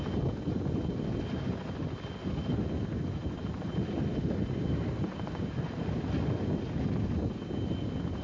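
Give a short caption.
Logging helicopter running, a steady dense rotor chop with a thin high whine over it.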